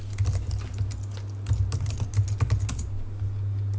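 Typing on a computer keyboard: a quick run of key clicks that stops about three seconds in, over a steady low hum.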